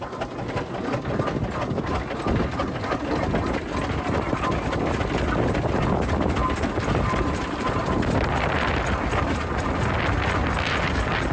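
Early-1900s Ruston Proctor single-cylinder steam traction engine running in steam, steady throughout, with wind buffeting the microphone.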